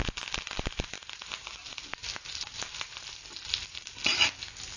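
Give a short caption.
Fresh curry leaves and cumin seeds sizzling and crackling in hot oil in a pan, a tempering (tadka/phodni).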